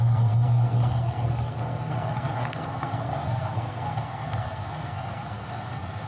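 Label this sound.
model train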